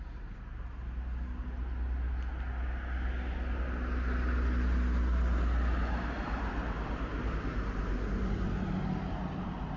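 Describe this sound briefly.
A car driving past on the street.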